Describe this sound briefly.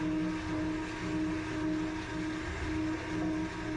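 Electric anchor windlass running steadily under load, hauling the three-strand anchor rope in through the deck into the aluminium anchor well: a constant motor whine with a slight regular pulsing.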